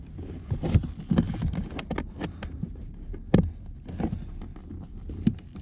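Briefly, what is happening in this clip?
Hands fitting a cabin air filter and its plastic housing cover under a Mercedes-Benz SLK's dashboard: irregular clicks, knocks and scrapes of plastic parts, with rustling handling noise.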